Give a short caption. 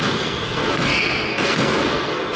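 Squash ball being struck by a racquet and hitting the court walls, with a few sharp knocks.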